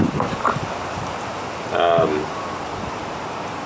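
A quick run of small clicks in the first second as a cooler's threaded plastic drain plug is worked loose by hand.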